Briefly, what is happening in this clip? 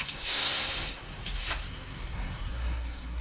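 Bursts of air hissing at a bicycle inner tube's valve while it is pumped up.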